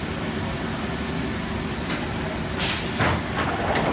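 Steady hum of workshop machinery, with a short sharp hiss about three seconds in, then a low thump and a few clicks and knocks.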